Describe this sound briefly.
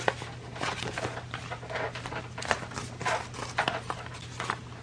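Paper sheets being handled and slid into place against a metal hole punch: scattered light rustles and small taps, over a steady low hum.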